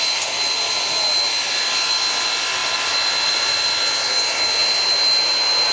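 Steam hissing steadily from a standing steam tank locomotive, with a thin high whistle held over it.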